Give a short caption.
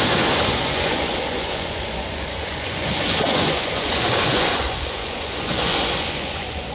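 Small waves breaking and washing up a sandy beach.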